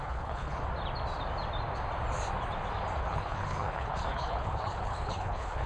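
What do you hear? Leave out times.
Steady outdoor background rush with a low rumble, with faint high bird chirps now and then.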